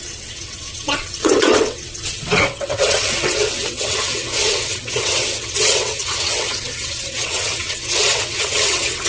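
Spinach leaves being washed by hand in water, an uneven splashing and swishing. A few knocks of a spoon against dishes come in the first seconds.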